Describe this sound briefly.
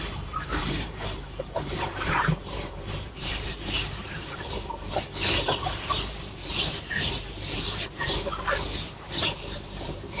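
A chalkboard duster rubbed across a chalkboard in quick, repeated scraping strokes as the board is wiped clean.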